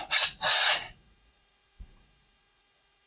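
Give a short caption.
Metal scraper wedged under a cured resin print on a resin 3D printer's build plate, prying and scraping it loose.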